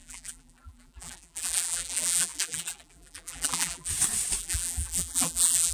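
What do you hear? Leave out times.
Plastic grocery bags and food packaging crinkling and rustling as groceries are handled.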